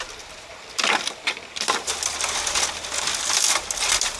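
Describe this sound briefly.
Dry dead branches snapping and cracking as they are broken and pulled off a fallen tree by hand, many sharp cracks mixed with rustling twigs and leaves.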